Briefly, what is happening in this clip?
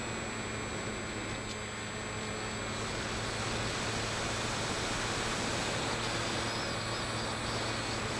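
Electric motor and propeller of a Skywalker X5 RC flying wing heard through its onboard camera: a steady whine over rushing wind noise.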